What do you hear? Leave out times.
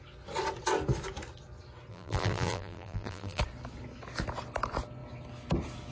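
Scattered sharp clicks and taps with a couple of brief rustles, the sound of handling, over a low steady hum.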